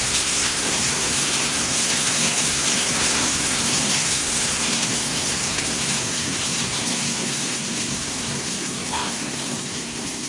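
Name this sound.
rain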